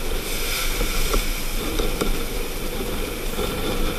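Steady rush of wind and breaking sea spray along a sailing yacht heeled over in rough water, with wind buffeting the microphone and a few faint spray ticks.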